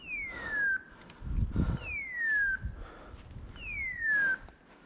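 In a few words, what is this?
dog beeper collar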